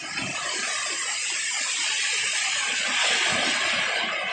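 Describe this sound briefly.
Small waves washing onto a sandy beach, with wind buffeting the microphone in gusts.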